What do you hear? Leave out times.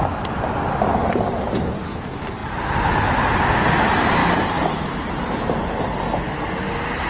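Road traffic on a street.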